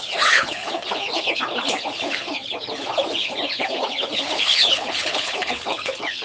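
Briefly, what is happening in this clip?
A flock of chickens clucking, with chicks cheeping, as they peck at grain being scattered for them.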